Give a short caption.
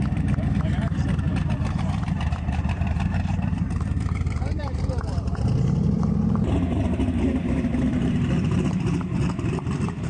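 Drag race car's engine running loudly with rapid, rough firing pulses.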